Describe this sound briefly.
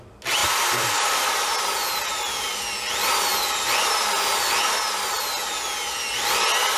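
Corded electric drill spinning a whisk attachment to mix soap batter, its whine sweeping up and down in pitch.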